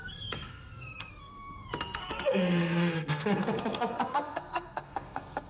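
Computer keyboard typing, a steady run of quick key clicks. From about two seconds in, a man's voice joins in, laughing and vocalising.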